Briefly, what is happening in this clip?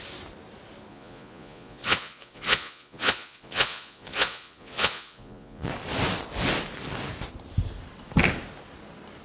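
Ryobi CompressionDrive cordless stapler firing staples through velvet upholstery into a wooden frame.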